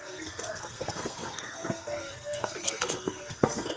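Pork sinigang broth boiling in an aluminium pot: faint bubbling with scattered small pops.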